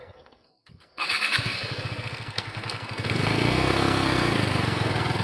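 Motorcycle engine coming in abruptly about a second in, running with a fast low beat, then growing louder about halfway through as the revs rise and fall.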